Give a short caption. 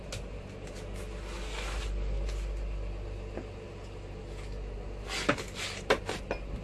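Boat engine running with a steady low drone.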